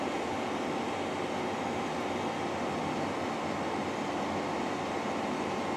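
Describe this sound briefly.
Steady mechanical drone heard inside the cab of a John Deere 9420R four-wheel-drive tractor pulling a grain cart through standing wheat, with a John Deere S790 combine harvesting close alongside.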